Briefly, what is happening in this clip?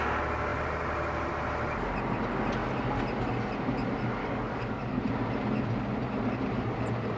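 Farm tractor's diesel engine running steadily at idle, a constant low drone.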